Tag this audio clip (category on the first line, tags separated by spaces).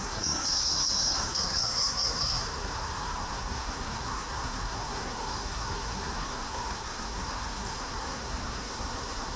Soundscapes > Nature
alice-holt-forest field-recording meadow natural-soundscape nature raspberry-pi